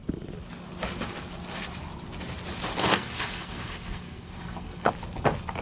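Handling noise: a knock as a phone is set down on a wooden table, then crinkling of plastic wrap and rustling as thick grill gloves are unwrapped and pulled on, with a couple of light knocks near the end.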